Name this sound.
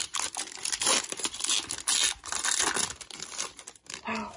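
card pack wrapper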